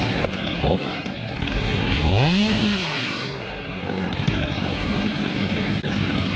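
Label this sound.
chainsaw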